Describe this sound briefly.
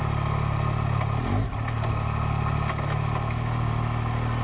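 Engine of a 2016 Yamaha YXZ1000R SE side-by-side, a 998 cc three-cylinder, heard from inside the cab.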